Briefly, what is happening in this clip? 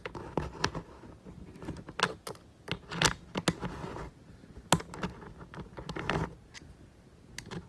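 Hands handling and working on a first-generation Apple Magic Keyboard: many scattered sharp clicks of plastic and keys, with several short stretches of scratching and scraping.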